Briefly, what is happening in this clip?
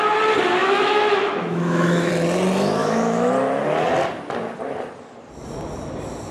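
Loud supercar engine revving, its pitch swinging up and down.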